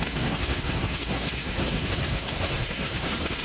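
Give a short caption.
Electric arc welding on steel plate: the arc crackles and hisses steadily as the bead is laid, with a faint steady hum underneath.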